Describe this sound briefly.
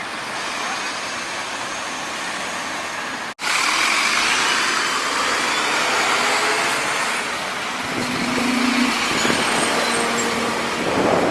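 Road traffic and London buses running past at a bus station.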